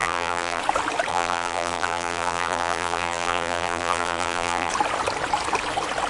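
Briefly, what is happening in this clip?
Steady hiss of noise with fine crackles throughout, sounding like running water.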